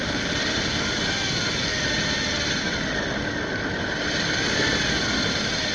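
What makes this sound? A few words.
electric fishing reel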